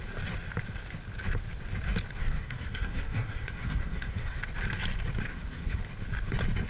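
Mountain bike rolling down a rocky, stony trail: irregular clicks, knocks and rattles as the tyres and frame jolt over stones, over a steady low rumble of wind and trail noise.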